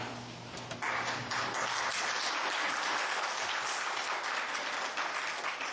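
Audience applauding, building about a second in and dying away near the end.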